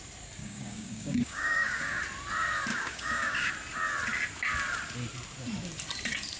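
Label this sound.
crow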